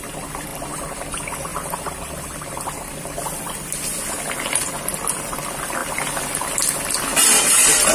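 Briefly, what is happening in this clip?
Stuffed puri deep-frying in hot oil in a kadai.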